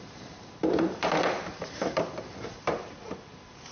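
Plastic pipe and fittings being handled: a few light, irregular knocks and scrapes.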